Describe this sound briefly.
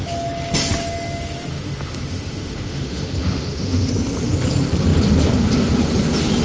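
Toilet paper production-line machinery running with a steady hum and scattered clicks and knocks.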